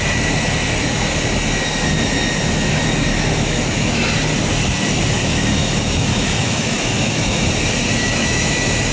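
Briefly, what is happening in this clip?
Steady hum of running machinery with a faint high whine, even in level throughout.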